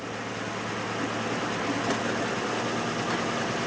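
Car engine running steadily at about idle in fourth gear, turning the driveshaft, differential and rear wheels raised off the ground: an even, low hum.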